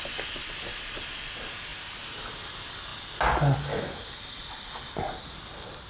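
Air hissing out of a tubeless Vee Tire Snow Avalanche fat-bike tyre through its open valve with the core unscrewed, fading steadily as the tyre deflates. One sharp knock a little before halfway.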